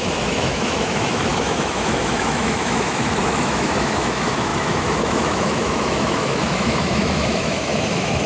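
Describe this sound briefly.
Rocky forest stream rushing over boulders and small cascades.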